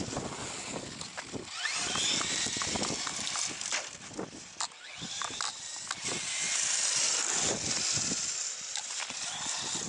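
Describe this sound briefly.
Traxxas Slash 4x4 RC truck's brushless electric motor whining in repeated bursts of acceleration, running on its stock 7-cell NiMH pack, with tyres hissing over the asphalt and many sharp clicks and knocks.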